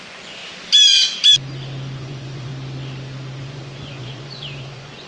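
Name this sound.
bird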